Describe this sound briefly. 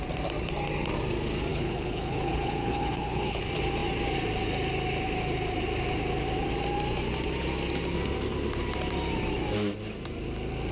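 Go-kart's small engine running at speed, its whine rising and falling as the throttle is eased and reapplied through the corners.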